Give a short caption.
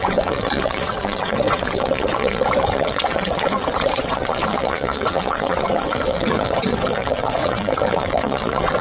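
A meat stew bubbling at a steady boil in a steel pot on a gas stove, with liquid sloshing as broth is ladled out and the meat is stirred.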